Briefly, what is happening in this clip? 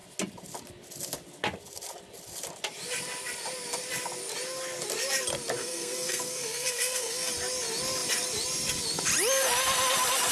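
The electric motor of a piece of electric lawn equipment whining. It is faint.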